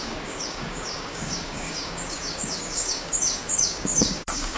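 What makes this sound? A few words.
bird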